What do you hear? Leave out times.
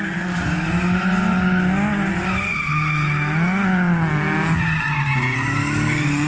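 BMW E36 318is four-cylinder engine revving hard as the car drifts, the revs rising and falling over and over, with tyre squeal at times.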